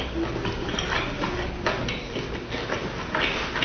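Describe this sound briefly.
Chewing and wet mouth sounds of someone eating a soft boiled dumpling, with a string of small clicks as chopsticks tap against a glass sauce bowl.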